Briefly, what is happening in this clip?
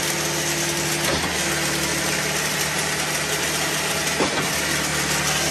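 Schwing SP500 trailer concrete pump running under a pressure test: its engine and hydraulic pump run steadily.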